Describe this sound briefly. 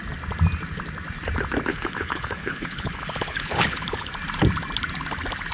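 Fishing reel being wound in to retrieve a lure, a fast fine ticking, with a few sharper clicks.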